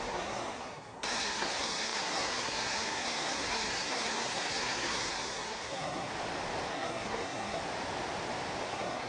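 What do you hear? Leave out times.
Waterfall.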